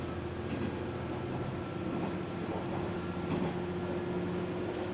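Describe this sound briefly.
Running sound inside a KiHa 120 diesel railcar under way: the diesel engine's steady drone over running noise, with wheels clicking over rail joints.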